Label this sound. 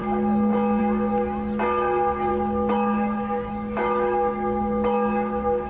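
bell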